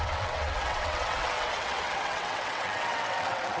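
Studio audience cheering and applauding: a dense, even wash of clapping and shouting voices.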